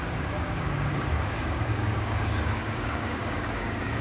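Steady low rumble with a faint hum, without clear starts or stops.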